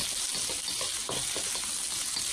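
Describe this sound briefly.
Diced onion and green bell pepper with garlic and ginger sizzling in hot oil in a wok on a high flame, with a steady hiss. A wooden spatula stirs and scrapes the vegetables, giving frequent short clicks.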